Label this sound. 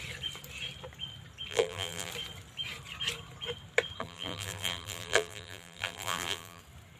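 stick handling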